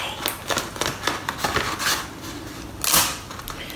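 Paper plates crinkling and small clicks of handling as strips of sticky tape are pressed around their rims, with one short, louder rip of tape about three seconds in.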